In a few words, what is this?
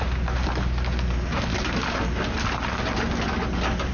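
excavator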